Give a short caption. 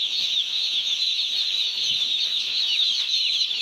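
A large flock of day-old chicks peeping all at once: a dense, high-pitched chorus of overlapping cheeps that never lets up.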